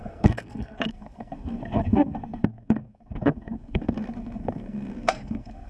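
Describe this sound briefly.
Muffled underwater sound through a GoPro Hero3+ waterproof housing: river current rushing and gurgling, with frequent sharp clicks and knocks.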